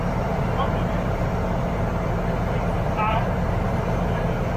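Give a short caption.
Diesel engine of a Liebherr LTM1230-5.1 mobile crane running steadily with a low hum.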